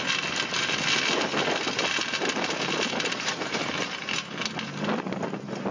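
An engine running steadily, its pitch rising briefly about four and a half seconds in, with wind noise on the microphone.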